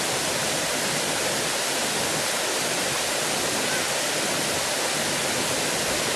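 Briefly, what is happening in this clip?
Waterfall: falling water making a loud, steady, unbroken rush.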